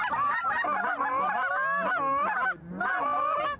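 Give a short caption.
Many lesser Canada geese honking and clucking over one another in a dense, unbroken chorus, mixed with a hunter blowing a short-reed goose call.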